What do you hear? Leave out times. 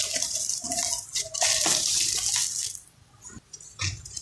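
Dry, gritty lumps of a sand-and-dirt mix crushed by hand in a plastic tub: a series of crunchy crumbles and hissing pours of powder.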